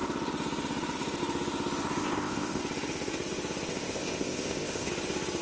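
Small engine idling steadily close by, with a fast, even putter.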